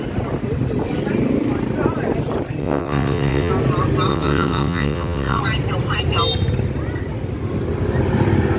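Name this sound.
motor scooter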